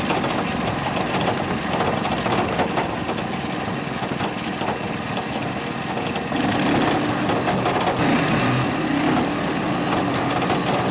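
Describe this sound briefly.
Pasquali SB30 two-wheel tractor's engine running steadily while the tractor drives along with a trailer, heard close up from onboard.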